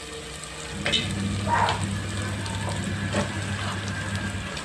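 Chopped chicken feet tipped from a plate into a pot of hot frying masala, sizzling, with a few knocks as the pieces land; the sizzle picks up about a second in.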